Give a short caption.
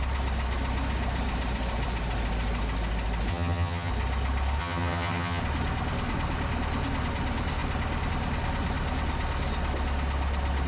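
Thiokol Spryte snowcat's engine running steadily.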